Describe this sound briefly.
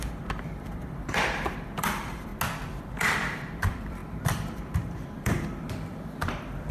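Sharp plastic clicks and snaps, about a dozen at irregular intervals, as the bottom cover of an Acer Aspire E5-573G laptop is pried off and its clips snap loose.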